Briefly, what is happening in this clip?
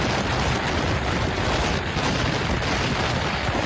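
Steady rushing wind and road noise from a vehicle travelling at freeway speed: an even low rumble and hiss with no clear engine note standing out.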